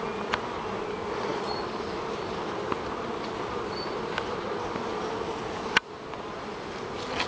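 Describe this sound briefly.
Honeybees buzzing from an opened hive: a steady, even hum. A few sharp clicks stand out.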